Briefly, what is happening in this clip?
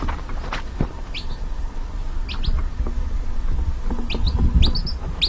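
Baby chicken chick peeping: a quick run of short, high, falling peeps, a few scattered ones.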